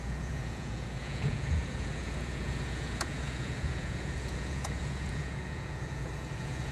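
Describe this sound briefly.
Vehicle driving down a winding mountain road, a steady rumble of engine, tyres and wind, with short horn toots sounding several times.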